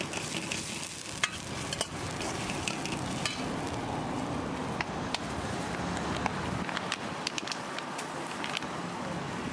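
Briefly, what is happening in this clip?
Shredded cabbage and other vegetables stir-frying in a steel wok over a gas burner: a steady sizzle, with the sharp scrape and clank of a steel ladle against the wok every so often.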